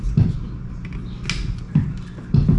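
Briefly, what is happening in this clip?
Irregular clicks and knocks, about nine in all, from hand tools and a perfboard being handled on a desk, over a low steady hum.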